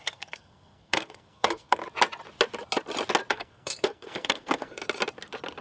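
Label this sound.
camping mugs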